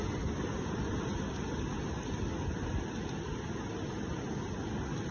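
Steady low rumbling outdoor noise with no clear events, such as wind on the microphone or the nearby surf.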